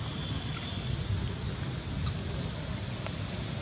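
Steady outdoor background noise with a low, fluctuating rumble, like wind or distant traffic on the microphone; no clear monkey call stands out.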